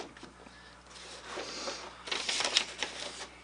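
Paper and card rustling as a folded paper sheet is handled and pulled from a cardboard box, a few light clicks at first and then a couple of seconds of crinkling.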